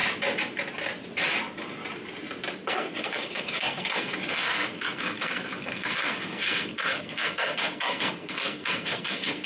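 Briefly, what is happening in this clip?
Scissors snipping through folded, double-layer paper, a long run of quick snips as the curved heart shape is cut out.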